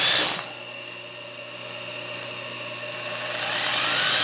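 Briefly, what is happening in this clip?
Singer 20U industrial zigzag sewing machine doing free-motion satin-stitch embroidery. Five bursts of fast stitching stand out, each a whine that rises in pitch and cuts off suddenly, over a steady motor hum between the bursts.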